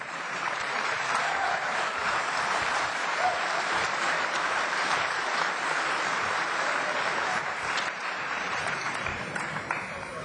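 Audience applauding, rising within the first second, holding steady for several seconds, then dying down near the end.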